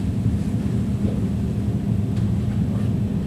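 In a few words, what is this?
rifle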